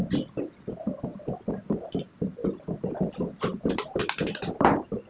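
Indistinct talking throughout, with a cluster of sharp clicks and rustles about three and a half to four and a half seconds in from cotton lacing tape being pulled and tied around a motor stator's copper windings.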